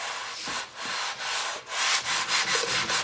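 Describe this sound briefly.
Cast-iron sole of an old Record trying plane being rubbed back and forth on wet/dry abrasive paper, a rough, rapid scraping stroke after stroke as the worn sole is lapped flat.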